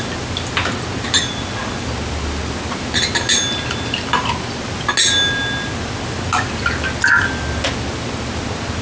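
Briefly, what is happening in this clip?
Glassware clinking: small shot glasses knocking against each other, the table and the rims of champagne flutes, several knocks leaving a short ringing tone.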